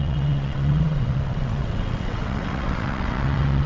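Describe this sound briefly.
City street traffic: a steady low engine hum from vehicles.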